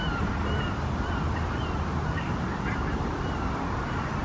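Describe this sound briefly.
Geese honking in a long run of short, repeated calls, over a steady low rumble.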